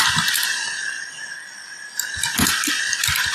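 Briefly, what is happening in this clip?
Computer keyboard typing.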